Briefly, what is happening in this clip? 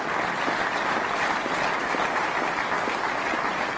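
A hall full of people applauding steadily, many hands clapping at once.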